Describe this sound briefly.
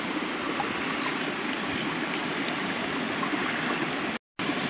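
A small creek running.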